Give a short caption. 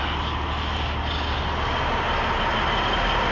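Heavy diesel truck engine idling: a steady low drone with engine noise above it.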